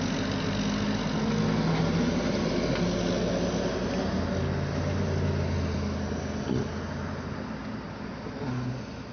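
Road traffic passing close by: a utility bucket truck and then a pickup truck drive past, with engine hum and tyre noise that eases off over the last two seconds or so.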